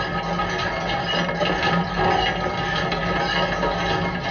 Kaimynai, Lithuania, sound sculpture
metallic wind/sound sulpture not so far from the beach